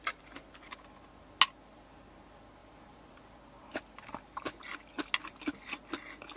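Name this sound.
spoon and pot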